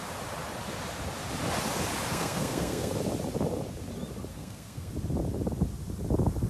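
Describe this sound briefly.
Ocean surf washing on a sandy beach.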